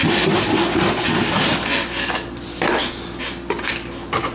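Cardboard trading-card box being handled and slid on a wooden tabletop: rustling and scraping at first, a sharp knock about two and a half seconds in, then a few light taps.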